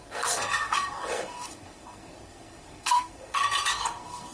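Metal spoon scraping and clinking against a cast-iron skillet as fried rice is scooped from it, in two short bouts, one at the start and one about three seconds in, some clinks leaving a brief ring.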